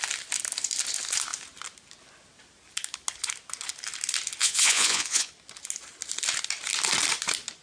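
Foil Match Attax trading-card packet being crinkled and torn open by hand, in irregular bursts of rustling with a short lull about two seconds in.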